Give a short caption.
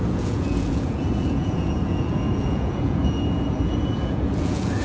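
Electric train running at a station platform: motor whine with tones that hold and glide in pitch over the rumble of the cars.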